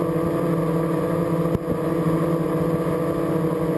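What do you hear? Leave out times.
Drone's electric motors and propellers running with a steady, even hum while it hovers.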